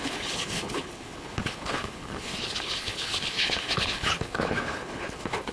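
Handling noise from gloved hands: soft rustling of disposable gloves with a few light clicks and taps as a client's finger and a gel brush are picked up and positioned. The rustling is strongest in the middle.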